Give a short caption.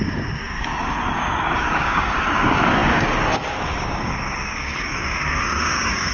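Car traffic passing on a city street.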